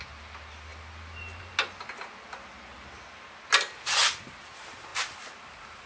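A few scattered metallic clicks and a short scrape of a wrench working the muffler bolts at the cylinder head of a 1969 Honda CT70. The loudest clicks come about three and a half seconds in, over a faint low hum that stops about one and a half seconds in.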